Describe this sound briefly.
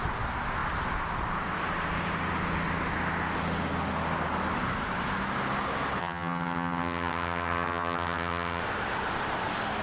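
Steady roadway traffic noise.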